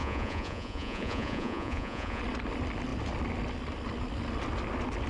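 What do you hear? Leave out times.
Mountain bike being ridden down a rocky trail: steady wind noise on the camera microphone over the rumble of tyres on rock and dirt.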